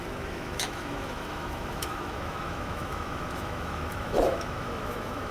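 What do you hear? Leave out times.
Outdoor crowd ambience: a steady low rumble under a faint murmur of voices.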